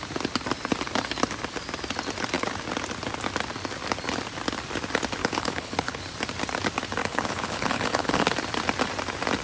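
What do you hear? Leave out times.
Steady rain falling through trees, a dense patter of drops with many sharp close taps.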